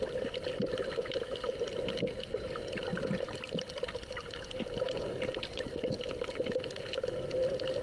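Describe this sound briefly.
Sea water heard through a submerged camera: bubbling, sloshing water movement with many small clicks and knocks, and a steady muffled hum underneath.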